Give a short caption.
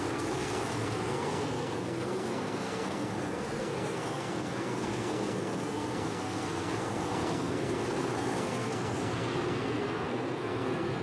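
A pack of dirt-track modified race cars running laps at speed, their V8 engines merging into one loud, continuous drone.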